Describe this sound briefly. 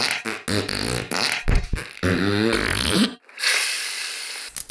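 Electrolytic capacitor failing and venting: a wet, sputtering fizz from its top vent.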